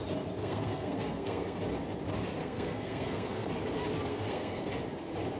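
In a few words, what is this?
people mover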